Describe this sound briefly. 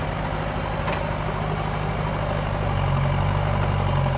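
Diesel engines of a JCB backhoe loader and a tractor running steadily at low revs.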